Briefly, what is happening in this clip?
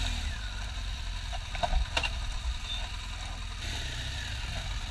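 BMW R1200GS boxer-twin engine running at low revs over rough single track, the throttle easing on and off.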